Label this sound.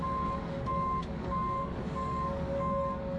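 backup alarm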